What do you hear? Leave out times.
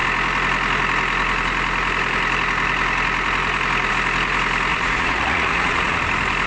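JCB 3D backhoe loader's diesel engine idling steadily.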